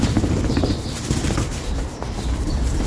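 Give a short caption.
Water spritzed from a hand trigger spray bottle onto a plastic car headlight lens.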